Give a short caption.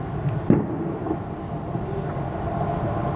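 Aerial firework shells bursting: about fourteen sharp bangs at irregular intervals, sometimes two in quick succession, over a steady low background noise.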